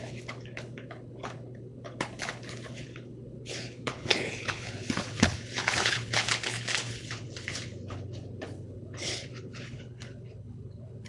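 A padded mailer envelope being handled and opened: irregular paper rustling and crinkling with sharp clicks, busiest in the middle, over a steady low hum.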